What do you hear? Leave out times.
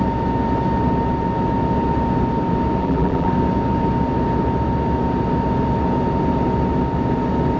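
A 1994 TMC RTS transit bus cruising steadily, heard from inside the cabin: its Detroit Diesel Series 50 diesel engine and Allison VR-731 transmission run with a low rumble, under a steady high-pitched whine that holds one pitch throughout.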